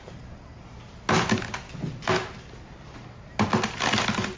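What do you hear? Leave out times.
Calculator keys tapped in quick runs of sharp clicks.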